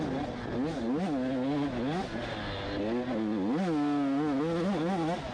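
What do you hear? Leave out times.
Dirt bike engine heard from on the bike, loud, its pitch rising and falling again and again as the throttle is opened and closed over the trail.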